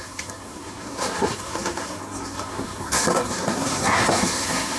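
A cardboard boot box being handled, with soft scrapes and a few knocks; the loudest knocks come about three and four seconds in.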